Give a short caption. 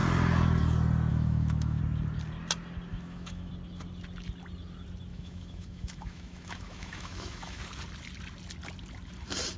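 A motor engine hums steadily.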